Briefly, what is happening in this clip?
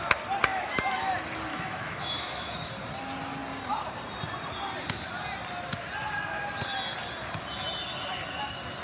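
Indoor volleyball hall ambience: a steady din of many voices from players and spectators.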